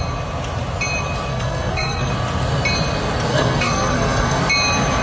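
Diesel freight locomotive passing close by, its engine rumble and steel wheels on the rails growing steadily louder as it goes by, with a short metallic ring about once a second.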